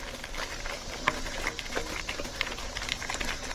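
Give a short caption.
Mountain bike rolling fast over a dirt single-track trail: a steady rumble of tyres on packed dirt with constant rattling and small clicks from the bike as it goes over roots and bumps.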